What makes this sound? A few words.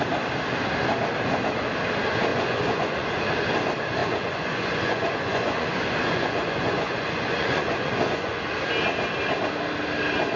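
train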